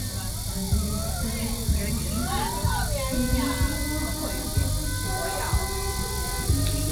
No., Guānhǎi Blvd, Bali District, New Taipei City - Sunday afternoon
Sound of holiday and leisure tourists and residents, Binaural recordings
New Taipei City, Taiwan, 1 July, 16:49